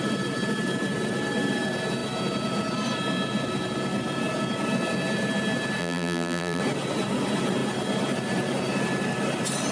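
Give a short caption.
Helicopter in flight, heard from inside the cabin: a loud, steady engine and rotor drone with several constant whining tones above it.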